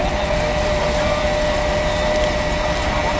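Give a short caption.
Steady drone of emergency vehicles' engines running at idle, with a constant hum over a low rumble.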